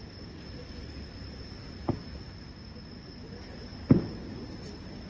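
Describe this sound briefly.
Distant fireworks bursting.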